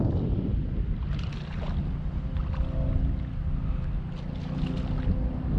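Wind buffeting the microphone, with sharp splashing from a hooked bass thrashing at the surface and then in the shallows as it is drawn to the bank, several times.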